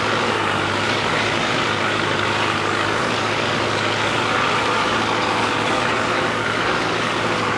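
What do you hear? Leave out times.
Mahindra Arjun Novo 605 DI tractor's diesel engine, fitted with a modified injection pump, running steadily at an even working speed.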